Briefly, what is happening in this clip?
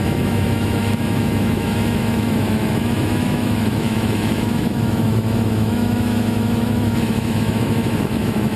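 DJI Phantom 2 quadcopter's electric motors and propellers, heard from the camera on the drone itself: a loud, steady buzzing drone with several whining tones that waver a little in pitch as the throttle changes.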